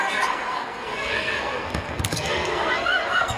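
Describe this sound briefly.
A volleyball rally on a hardwood court: repeated short squeaks of players' shoes on the floor.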